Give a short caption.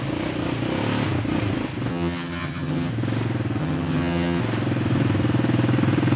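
ATV engines running as quad bikes ride along a dirt trail toward the listener, getting louder as they come near.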